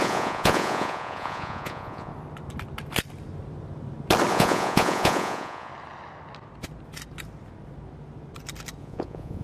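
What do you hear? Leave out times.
Red-dot-sighted semi-automatic handgun firing the FAST drill.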